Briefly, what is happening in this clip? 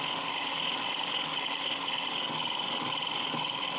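Electric stick blender with a wire whisk attachment running steadily, a constant motor whir, whipping egg whites and sugar in a glass bowl.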